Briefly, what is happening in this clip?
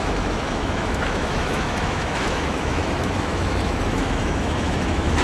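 Steady road traffic noise of cars and trucks running and passing, with a low rumble and a few short hisses.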